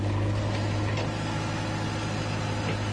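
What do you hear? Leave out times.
JCB 3DX backhoe loader's diesel engine running steadily under working load while soil is tipped from its bucket.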